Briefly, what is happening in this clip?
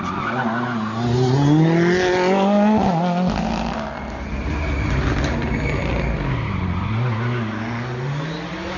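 Rally cars' engines revving hard through a tight hairpin, the pitch climbing and dropping again and again with gear changes and lifts off the throttle, with a few sharp cracks and some tyre squeal.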